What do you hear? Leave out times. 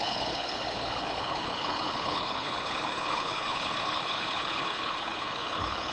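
Steady engine-like idling sound.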